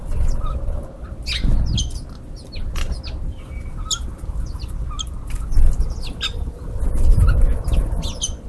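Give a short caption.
Birds chirping in many short, high calls scattered throughout, over a low, uneven rumble.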